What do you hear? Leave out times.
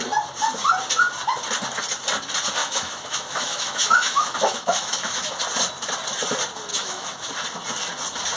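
Young puppies giving short, high-pitched whimpering cries scattered through, the loudest a few sharp yelps, over a constant patter of small scratches and scuffles as they scramble about on cardboard.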